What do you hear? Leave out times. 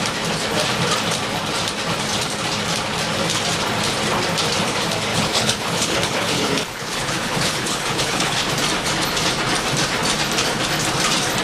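Belt-driven shop machinery running off a steam-powered line shaft, with a milling machine cutting gear teeth: a steady, dense clatter of belts, pulleys and machines.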